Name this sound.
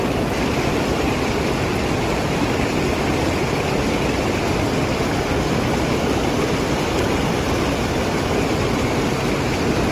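floodwater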